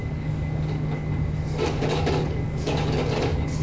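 Steady low hum of restaurant kitchen equipment running beside the tandoor, with a couple of brief faint noises about two and three seconds in.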